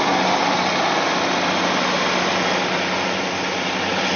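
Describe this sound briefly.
Class 150 Sprinter diesel multiple unit moving off and passing close by.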